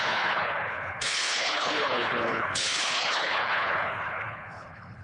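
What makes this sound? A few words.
rifle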